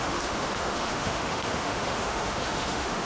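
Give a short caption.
Steady rain falling, with frequent sharp drop hits.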